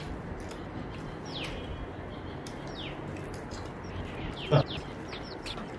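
Bird calls: short chirps, each sliding quickly down in pitch, repeated every second or two. Faint clicks run under them, and a single sharp knock comes about four and a half seconds in.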